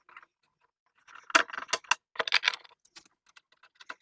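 Small sharp metallic clicks and clinks of a bolt and hand tools as the bolt is put back into the mower's bracket, louder and quicker about halfway through, with faint scattered taps around them.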